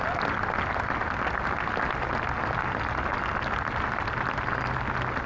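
Applause: a dense, irregular patter of many hand claps.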